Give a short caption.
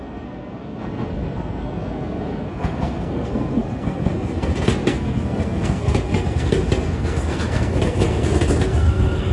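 Tobu 50050 series electric train pulling into a station. A rumble builds as it draws close, with rapid clicking of wheels over rail joints.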